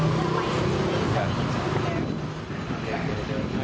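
A motor vehicle's engine running with traffic noise, a steady low hum that eases off about halfway through, with indistinct voices.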